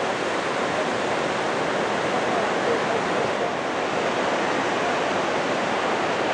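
Steady rushing of the upper Sacramento River running over rocky rapids: an even, unbroken wash of water noise.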